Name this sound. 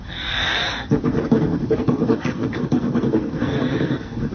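pencil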